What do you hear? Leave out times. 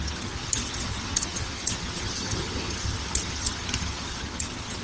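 Metal 3 mm circular knitting needles clicking and tapping against each other as stitches are worked, in quick irregular ticks.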